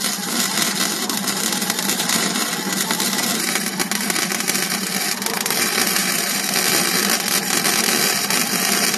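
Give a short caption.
Arc welding on a steel tractor loader bucket.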